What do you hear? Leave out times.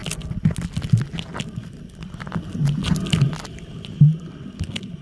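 Muffled underwater sound through a waterproof camera housing: irregular clicks and dull knocks over a low rumble of moving water.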